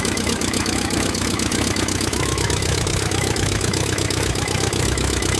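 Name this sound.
tractor engine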